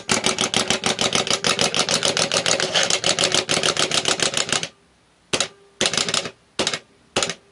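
Plastic wind-up hopping jack-o'-lantern toy running, its clockwork clicking and its feet rattling on the tabletop about ten times a second for about five seconds before stopping abruptly. A few single clicks follow near the end.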